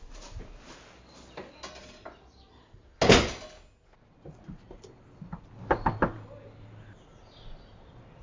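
A front door shutting with a single loud thud about three seconds in, after a few faint clicks and rustles. A quick cluster of light knocks or rustles follows about two and a half seconds later.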